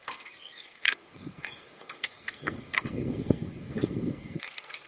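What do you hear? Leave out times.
Boiled goat brain frying in a pan with spices.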